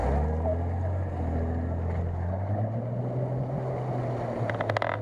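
Off-road 4x4 engine pulling under load as the spinning wheels churn through mud and water. The engine note rises partway through and holds, with a few sharp knocks near the end.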